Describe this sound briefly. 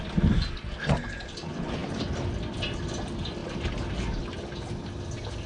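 FPV racing quadcopter crashing onto a wooden deck: a low thump.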